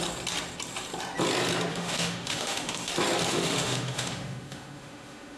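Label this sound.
sewing machine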